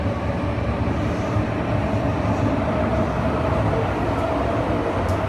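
Interior running noise of an MTR M-Train metro car: a steady rumble of the train on the track with a steady whine.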